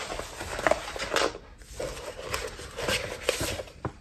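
Sheets of sticker paper and vinyl rustling and sliding against each other as they are handled and shuffled, with small irregular taps and crinkles.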